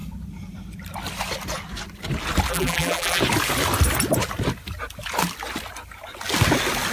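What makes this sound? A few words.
water splashing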